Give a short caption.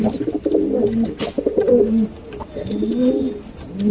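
Domestic pigeons cooing over and over, low rolling coos following one another with hardly a break.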